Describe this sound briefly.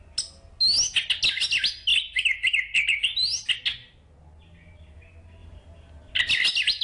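Orange-headed thrush (anis merah) singing: five bursts of rapid, varied high notes separated by short pauses, the last burst the longest.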